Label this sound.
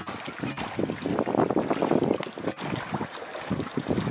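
water splashing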